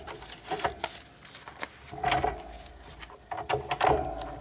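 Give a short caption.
Sliding paper trimmer cutting strips of paper: the blade head scrapes along its rail, and the paper rustles as it is handled, with several sharp clicks.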